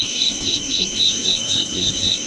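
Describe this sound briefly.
Night insect chorus.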